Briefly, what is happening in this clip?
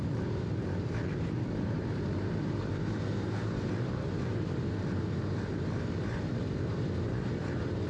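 A field of pit bike engines running and revving on the starting line.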